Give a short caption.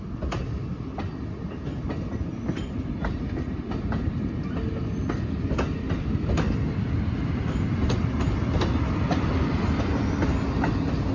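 Amtrak Silver Star passenger cars rolling past, their wheels clicking over the rail joints.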